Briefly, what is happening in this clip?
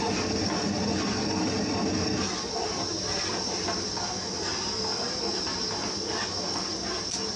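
A metal spoon scraping and tapping against an aluminium pot as a thin ragi batter is stirred, making many small scrapes and clicks over a steady hiss.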